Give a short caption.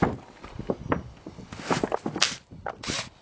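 Irregular knocks, thumps and scuffs of handling work on a metal roof, with a box of screws and boards being moved.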